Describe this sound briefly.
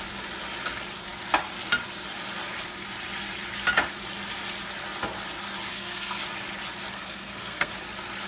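Shrimp in coconut sauce sizzling steadily in a nonstick frying pan, with sharp clicks and scrapes now and then from a slotted spatula stirring it against the pan.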